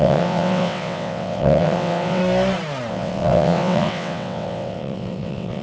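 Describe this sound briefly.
Gasoline chainsaw being revved over and over.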